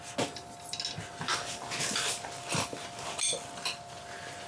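Handling noise from an LMT MARS-H rifle on a workbench: a string of light clicks and knocks of hard metal and plastic parts, the sharpest about three and a half seconds in, over a faint steady hum.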